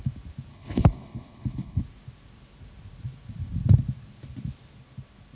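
Microphone stand being handled and adjusted, heard through the microphone: low rumbling and scraping with sharp knocks, the loudest about half a second in and about three and a half seconds in. A short high whine sounds about four and a half seconds in.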